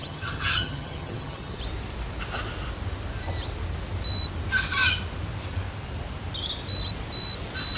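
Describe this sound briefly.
Birds chirping and calling over faint outdoor background noise.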